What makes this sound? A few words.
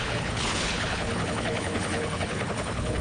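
helicopter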